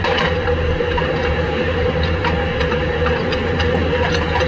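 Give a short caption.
A steady low hum.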